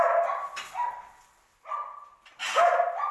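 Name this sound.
animal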